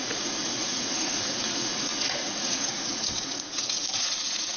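Slices of Spam sizzling in a metal mess tin over a gas canister stove: a steady frying hiss with a few small pops and crackles.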